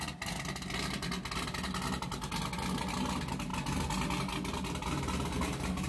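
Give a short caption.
1998 Corvette's LS1 V8, fitted with a Tick Performance stage 2 camshaft and running untuned, idling steadily through its exhaust.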